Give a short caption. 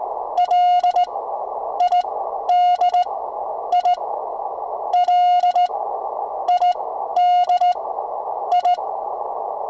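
Morse code sent by hand on a sideswiper key, heard as the Icom transceiver's steady sidetone switched on and off in dots, dashes and characters. Between the characters the receiver's band hiss fills the gaps.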